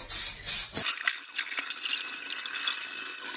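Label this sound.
spray can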